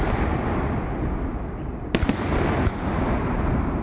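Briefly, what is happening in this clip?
Fireworks display: aerial shells bursting overhead.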